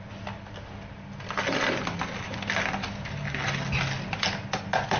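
Shaved palm sugar being tipped by hand from a small plastic container into a saucepan: a rustle of handling from about one and a half seconds in, then a quick run of light clicks and taps near the end.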